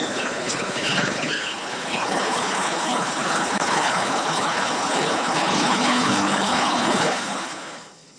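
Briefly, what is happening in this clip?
Steady roar of a gas burner heating a wooden barrel steamer of glutinous rice, with steam escaping from under its cloth cover.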